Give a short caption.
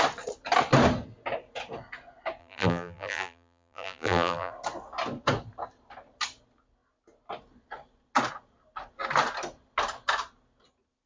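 Irregular knocks and clunks of wooden framing boards being handled and fitted into the layout frame.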